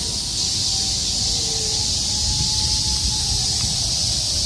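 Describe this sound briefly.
Steady high-pitched chorus of insects over a low, even rumble.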